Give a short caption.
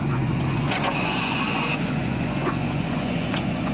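JCB backhoe loader's diesel engine running steadily under load as the excavator arm digs.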